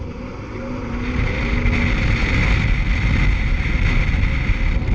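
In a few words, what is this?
car engine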